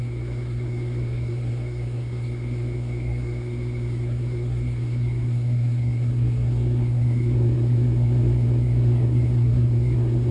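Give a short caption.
Steady low hum of an aquarium circulation pump, heard through the water by a camera submerged in the saltwater tank, with fainter steady tones above it.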